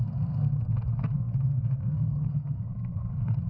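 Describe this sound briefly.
Mountain bike ridden fast on a road at night, heard from a camera on the bike: a steady, loud low rumble of wind on the microphone and tyres rolling.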